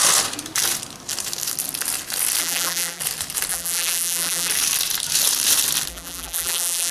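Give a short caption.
Clear plastic wrapping rustling and crinkling in uneven surges as it is worked and pulled off a knife. The plastic clings to the knife's heavily oiled blade.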